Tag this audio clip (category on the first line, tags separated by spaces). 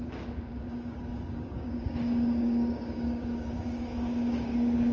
Sound effects > Vehicles
Tampere tram vehicle